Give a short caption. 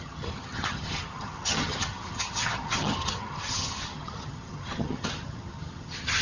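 Pages of a wallpaper sample book, with sheets of real wallpaper, being turned by hand.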